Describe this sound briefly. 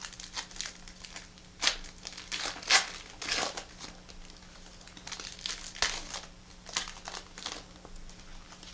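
Baseball-card pack wrappers being torn open and crinkled by hand: faint, irregular rustling and tearing in short scratchy bursts.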